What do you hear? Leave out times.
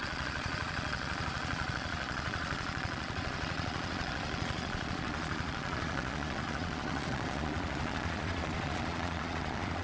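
Quick G1000 two-wheel hand tractor's single-cylinder diesel engine running steadily under load as it drags an implement through flooded paddy mud, with an even, rapid chugging.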